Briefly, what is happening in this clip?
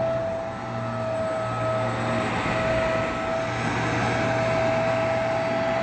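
Bissell PowerClean carpet washer running steadily as it is pushed over carpet: the suction motor's steady whine over the noise of the motorised brush roll and the water being drawn back up.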